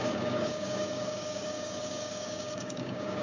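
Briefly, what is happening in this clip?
Metal lathe running with a steady whine while a sharp turning tool takes a light cut off a brass bush, a high hiss from the cut coming and going.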